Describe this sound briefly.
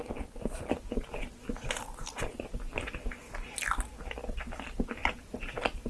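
Close-miked chewing and eating sounds of someone eating a crepe cake layered with fresh cream, with many short, sharp mouth clicks throughout.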